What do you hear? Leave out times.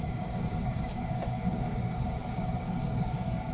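Steady hiss and hum with an unchanging mid-pitched tone, like a running fan, and a few faint ticks: the background noise at a wood-fired barbecue stall.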